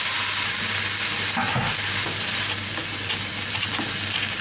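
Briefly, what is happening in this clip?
Sliced green peppers and onions sizzling in oil in a frying pan, a steady hiss with a few sharp knocks of a utensil on the pan.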